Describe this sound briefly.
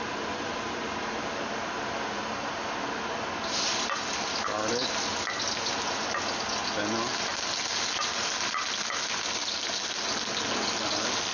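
Sliced shallots and fennel sizzling in a hot wok, stirred and scraped with a wooden spatula. Before this there are scattered clicks and knocks of kitchen handling.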